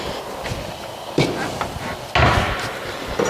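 Kitchen handling noise: two sharp knocks about a second apart, the second louder with a short ring-out after it, as cookware and utensils are set down and picked up around a steel pressure cooker.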